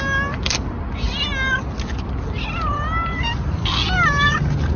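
A cat meowing four times, about a second apart, each meow bending in pitch: a cat begging for food as it is about to be fed. A single sharp click comes just after the first meow.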